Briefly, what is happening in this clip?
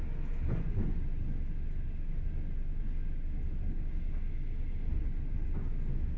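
ER2 electric multiple unit running along the track: a steady rumble with a faint whine, and groups of wheel clicks over rail joints.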